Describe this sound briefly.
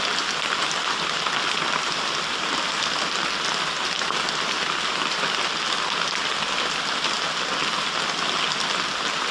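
Rain falling on forest foliage: a steady hiss with scattered louder single drops.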